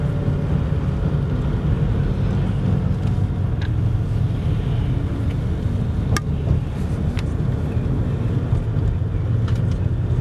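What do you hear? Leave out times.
Car interior driving noise: engine and tyres on the road giving a steady low rumble inside the cabin.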